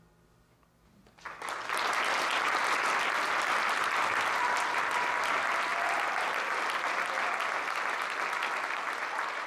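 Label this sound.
applause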